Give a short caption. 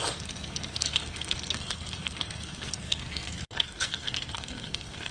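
Eggs frying in hot oil in a steel wok, a steady sizzle, with a metal spatula scraping and tapping against the pan.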